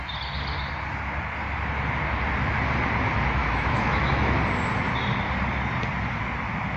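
A road vehicle passing by: engine hum and tyre noise swell to a peak about three and a half to four and a half seconds in, then fade away. A few short bird chirps sound over it.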